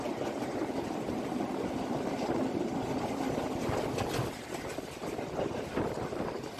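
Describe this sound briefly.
Train wheels running fast on the rails, a steady rumble heard through an open carriage doorway, with occasional clacks from the track.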